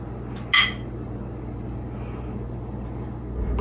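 A single sharp clink of metal kitchen tongs against a dish, about three-quarters of a second in, ringing briefly; otherwise only a faint low hum.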